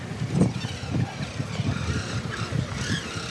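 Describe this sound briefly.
Outdoor street ambience in a narrow lane.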